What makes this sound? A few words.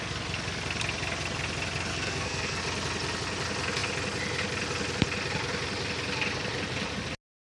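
vehicle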